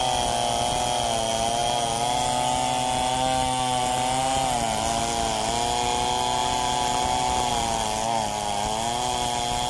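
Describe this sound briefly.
Large two-stroke chainsaw ripping lengthwise through a mahogany log, freehand-milling it into planks. The engine runs at high revs under load.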